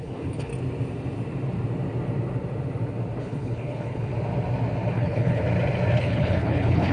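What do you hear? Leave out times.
A car driving.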